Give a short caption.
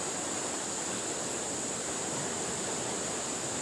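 Fast-flowing river water rushing over a shallow bed, a steady noise.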